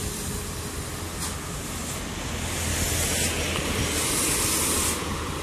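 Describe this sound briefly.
A dump truck overtaking at close range on a concrete road.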